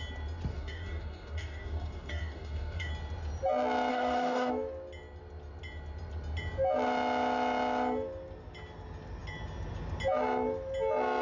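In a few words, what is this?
train horn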